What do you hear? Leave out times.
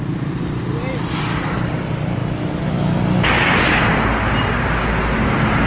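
Road traffic noise from passing vehicles: a steady low engine hum.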